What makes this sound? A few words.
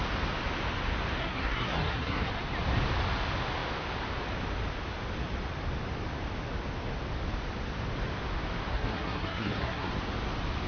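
waterfall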